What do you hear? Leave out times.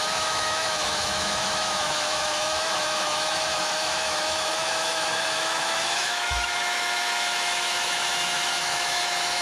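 Craftsman V60 brushless cordless chainsaw cutting through a pine log, its electric motor whining steadily under load with the pitch sagging and wavering as the chain bites.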